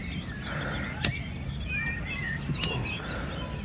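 Birds chirping faintly, with two sharp knocks about a second and a half apart as pieces of wood are set down in a metal fire pit.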